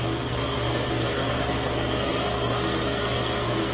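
Skate sharpening machine running, its grinding wheel spinning with a steady hum while the diamond point dresser is set up to dress the wheel.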